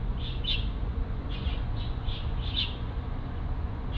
The sound of birds, in the park